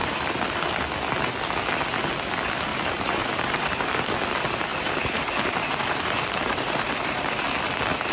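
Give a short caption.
Heavy rain falling steadily: a dense, even hiss with many fine drop impacts.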